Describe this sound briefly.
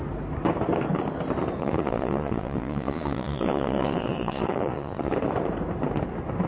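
Large aerial fireworks display: many sharp bangs and crackling bursts going off in quick succession, one after another without pause.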